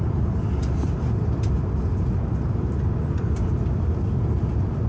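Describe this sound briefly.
Steady low rumble of an Airbus A350-941's Rolls-Royce Trent XWB engines and airflow, heard inside the passenger cabin on the approach to landing.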